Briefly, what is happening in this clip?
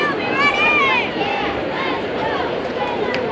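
Spectators and players at a youth baseball game calling and shouting.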